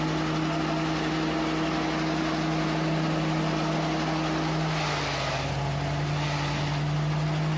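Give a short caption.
Small gasoline engine driving a grass chopper, running steadily at high speed.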